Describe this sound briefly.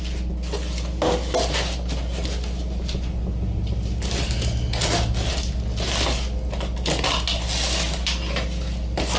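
Small oak end-grain blocks clacking against each other and the bench as they are handled and shifted, with cardboard sliding and crinkling; a steady low hum underneath.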